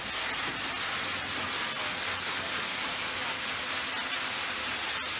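Grain poured from a sack into the hopper of a running vertical grain dryer's bucket elevator: a steady rushing, rasping noise of grain and machinery.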